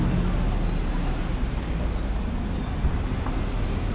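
Steady low rumble of road traffic from the street beside the walkway, with no distinct single event.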